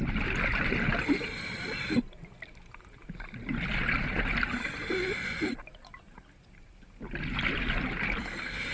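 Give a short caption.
Scuba diver breathing underwater through a regulator, heard from a helmet-mounted camera.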